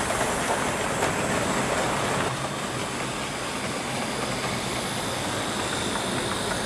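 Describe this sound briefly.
H0-scale model trains running around layout track.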